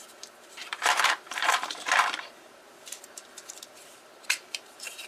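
Small plastic doll-scale kitchen containers handled by hand: light clicking and clattering, with a burst of rattling about a second in and a single sharp click a little past the middle.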